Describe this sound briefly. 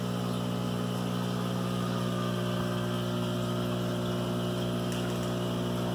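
Aquarium pump humming steadily at a low, even mains-frequency pitch.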